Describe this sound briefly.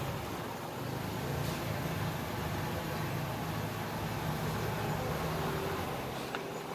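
Steady low background rumble.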